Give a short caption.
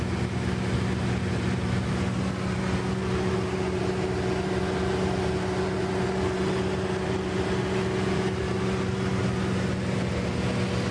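Light aircraft engine and propeller droning steadily in cruise flight, heard from inside the cabin of an E-Racer canard kitplane.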